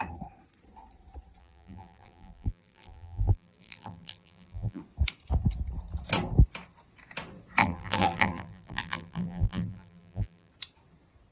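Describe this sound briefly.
Pizza being taken off the pan and cut.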